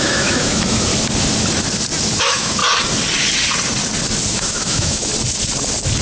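Steady wind noise buffeting the microphone, with two short hissy sounds about two seconds in.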